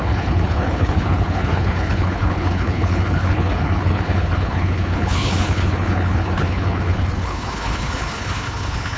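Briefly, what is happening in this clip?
Mercedes-Benz Citaro city bus heard from inside the passenger cabin while it drives.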